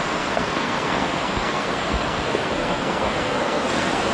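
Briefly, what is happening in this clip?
Steady outdoor rushing noise, like running water or wind on the microphone, that changes abruptly in brightness several times as separate shots follow one another.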